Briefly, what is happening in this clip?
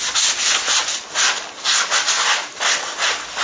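Scrubbing the surface of a leather jacket sleeve during cleaning with gel cleaner.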